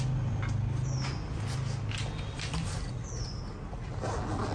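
Light handling sounds: a few small clicks and scrapes as a watch is set in a stainless steel dish, then a zipper pulled open on a fabric tool case about four seconds in.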